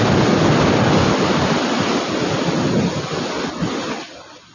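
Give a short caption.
Sea surf breaking and washing against the rocks below the cliff, mixed with wind buffeting the microphone.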